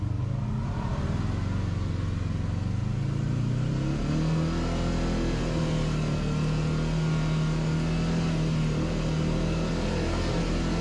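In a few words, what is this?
UTV engine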